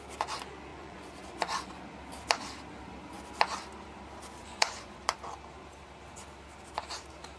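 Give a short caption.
Kitchen knife slicing a tomato on a cutting board.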